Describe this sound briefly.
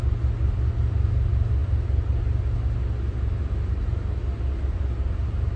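Tugboat diesel engines running steadily, heard inside the wheelhouse as a low rumble with a fast, even throb.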